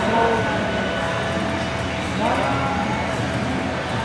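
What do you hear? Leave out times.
Gym-hall noise with faint, indistinct voices in the background.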